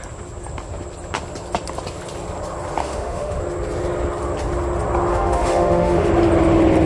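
Horses walking on a dirt trail, with a few scattered hoof clops. Through the second half a motor vehicle on a nearby road grows steadily louder as it approaches.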